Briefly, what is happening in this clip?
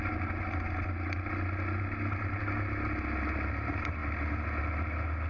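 Racing go-kart engine running hard under load, heard loud and close from a camera mounted on the kart. Its note shifts a few times.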